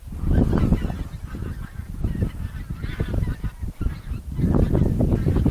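Gusty wind buffeting the microphone, with geese honking faintly behind it.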